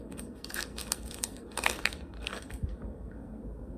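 Thin plastic zip bag crinkling as it is opened and handled, a series of irregular crackles, the loudest about two seconds in.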